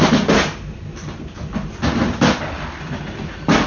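A few soft knocks and rustles of small objects being handled on a desk: a cluster in the first half second, then single ones about two and a half seconds in and near the end.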